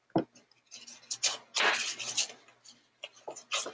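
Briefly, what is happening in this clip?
Sketchbook pages being turned and shuffled by hand: a series of short papery rustles and flaps.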